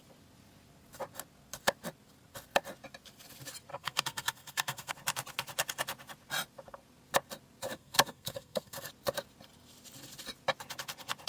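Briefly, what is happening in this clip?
Chef's knife chopping onion and mincing garlic on a wooden end-grain cutting board.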